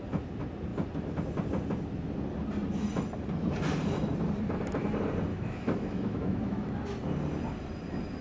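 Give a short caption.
Inside the cabin of a 189-series electric train running on the rails, with the motors humming under the wheel noise. Sharp clicks from rail joints and the running gear break through.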